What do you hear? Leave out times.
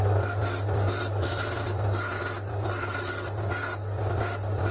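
Homemade bandsaw, converted from a metal-cutting bandsaw, cutting a curve through chipboard: a steady motor hum under a rasping cutting noise with a thin whine.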